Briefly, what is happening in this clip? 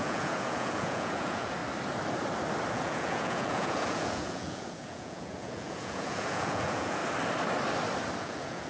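Small sea waves breaking and washing up a sandy beach.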